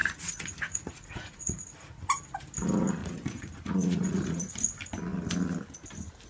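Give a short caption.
Puppies playing: first the crackle of a puppy eating from a bowl.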